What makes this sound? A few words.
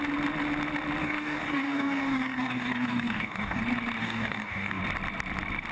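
ATV engine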